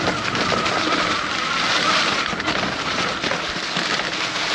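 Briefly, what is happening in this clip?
Electric mountain bike riding over a trail covered in dry leaves: the tyres rustle through the leaves in a steady hiss, with a faint steady whine from the hub motor and a few small knocks over bumps.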